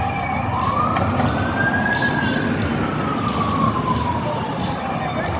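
Fire engine siren, on a 2011 Ferrara Ember pumper, wailing in slow sweeps. The pitch falls slowly, rises again about half a second in, holds at the top, and sinks slowly before climbing once more near the end. Underneath is a steady low rumble of traffic and engine.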